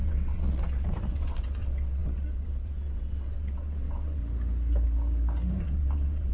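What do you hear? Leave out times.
A vehicle's engine running steadily while driving over a rough forest track, with scattered knocks and rattles from the bumps.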